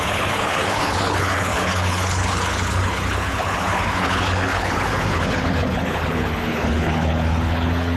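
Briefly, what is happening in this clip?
Road traffic on a multi-lane city street: cars driving past in a steady rumble.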